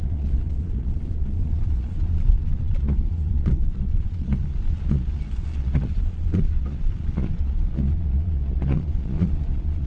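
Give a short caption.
Ford EcoSport driving in the rain: a steady low rumble of engine and road noise, with irregular ticks of rain striking the car.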